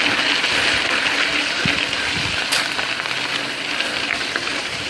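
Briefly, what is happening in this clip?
Bicycle tyres rolling over a dirt trail, a steady crunching hiss with scattered ticks and rattles from the bikes.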